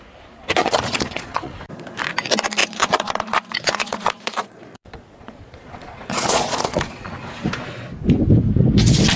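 Car tyre rolling over and crushing brittle objects on asphalt: a dense run of sharp cracks and crunches over a couple of seconds, then two shorter crunching bursts, the last with a low rumble of the tyre on the road.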